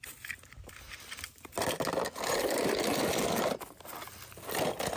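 Scraping and crackling handling noise from die-cast toy cars and a plastic tub being handled, with small clicks throughout. It is loudest from about one and a half to three and a half seconds in, with another burst near the end.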